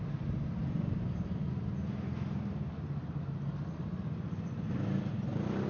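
An engine running steadily with a low hum, getting louder near the end as higher tones join in.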